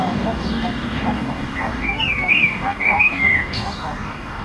Parkstraße, Bad Berka, Deutschland - A blackbird in Spring 2021
A binaural recording. Headphones recommended for best listening experience.
At a Klinikum where a blackbird was taped in its full acoustic element.
Recording technology: Soundman OKM, Zoom F4.
Thüringen, Deutschland